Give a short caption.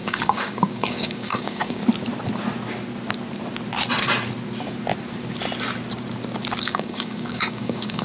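Potbellied pig licking and mouthing a kitten: faint, irregular wet mouth smacks and clicks in short clusters with pauses between.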